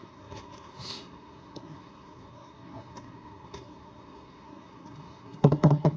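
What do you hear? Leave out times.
Handling noise from a clip-on microphone on a shirt collar: a few faint taps and a short rustle.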